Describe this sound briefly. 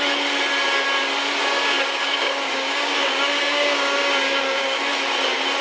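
A few short knocks.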